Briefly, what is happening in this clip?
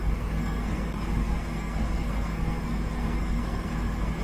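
A steady, low machine-like hum with a deep rumble and a few constant higher tones over it.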